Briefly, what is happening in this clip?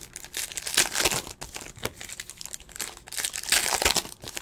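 Foil packs of Panini Hoops basketball trading cards being torn open one after another, wrappers crinkling.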